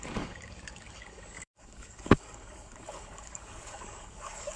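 Shallow river water trickling and lapping close to the microphone, with small scattered ticks. The sound cuts out for a moment about one and a half seconds in, and a single sharp knock comes just after two seconds.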